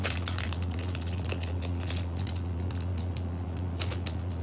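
Clear plastic packaging crinkling in short crackles and clicks as a small hair clip is unwrapped and handled. The crackles come thick at first and thin out after a couple of seconds, over a steady low hum.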